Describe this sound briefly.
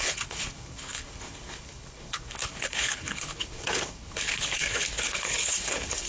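A rigid clear plastic blister pack of a Yu-Gi-Oh Special Edition being handled and pried open by hand. It makes irregular crinkling and crackling with sharp clicks and snaps, over a low steady rumble.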